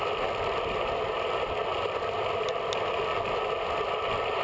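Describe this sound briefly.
Steady wind and road rush picked up by a bike-mounted camera on a road bicycle at riding speed: an even, unchanging noise.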